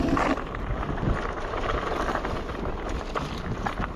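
Wind buffeting the microphone over a rough, steady rumble of an electric scooter rolling along an uneven path, with a few short knocks.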